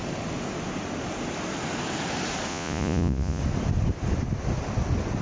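Surf washing on the shore, with wind buffeting the microphone in uneven gusts through the second half.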